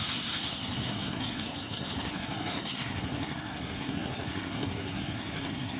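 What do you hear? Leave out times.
Engine under a bench circular saw running steadily with a fast, even chugging pulse and a steady hum.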